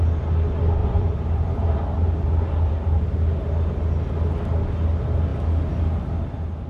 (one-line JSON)
{"title": "Cliff Cave Park, Oakville, Missouri, USA - Mississippi River Towboat", "date": "2022-02-21 14:34:00", "description": "Recording of towboat passing on Mississippi River.", "latitude": "38.46", "longitude": "-90.29", "altitude": "124", "timezone": "America/Chicago"}